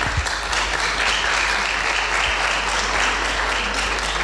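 Audience applauding, swelling over the first second and tapering off near the end: the welcome for a panelist who has just been introduced.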